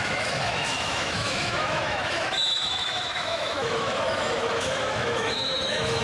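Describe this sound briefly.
Live basketball game sound in a large, echoing gym: balls bouncing on a hardwood court, players' and onlookers' voices, and several short high squeaks.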